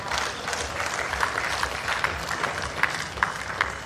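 Crowd applauding, with a scattering of sharp single claps standing out over the steady clapping.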